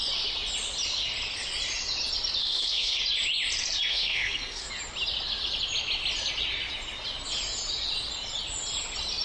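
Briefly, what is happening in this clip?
Many small birds chirping and singing, short overlapping calls.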